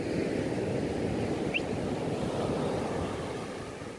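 Ocean surf breaking and washing up a sandy beach, a steady rush that fades toward the end, with wind on the microphone. A brief high chirp sounds about halfway through.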